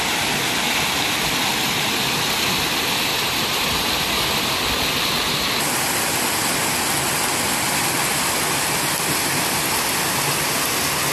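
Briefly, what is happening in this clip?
Lower Yosemite Falls: a waterfall's falling water makes a steady, even rushing noise.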